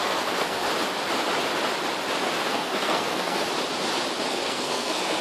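A mountain river rushing over boulders and a smooth rock chute, a steady even noise of running water.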